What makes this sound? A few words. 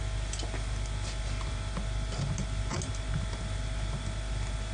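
hand tools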